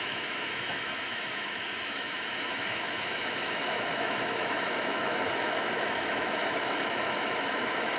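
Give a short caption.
Steady rushing hiss of a soldering flame heating a metal plate with gold pieces on it until the plate glows red and the solder runs. The hiss swells slightly.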